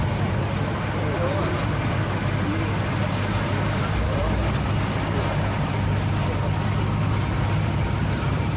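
Steady low rumble of idling car engines, with a faint murmur of men's voices from the crowd.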